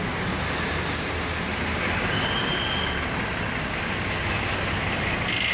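Tour bus diesel engine idling with a steady low hum.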